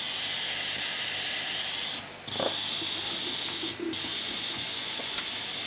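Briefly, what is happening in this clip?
Hiss and rushing noise from a recapped EQ-1800 stereo graphic equalizer, changing tone as its sliders are moved.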